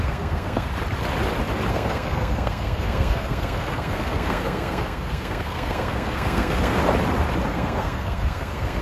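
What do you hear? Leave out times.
Wind buffeting the microphone over small waves on open sea water, a steady rushing noise that swells now and then.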